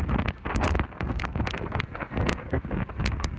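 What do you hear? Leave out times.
Hurricane wind buffeting the microphone: a loud, constant low rumble broken by frequent sharp crackles.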